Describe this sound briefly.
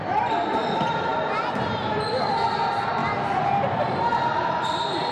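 Indoor basketball game sounds: a basketball bouncing on the hardwood court, sneakers squeaking in short high-pitched squeals, and players' and spectators' voices, all echoing in a large gym.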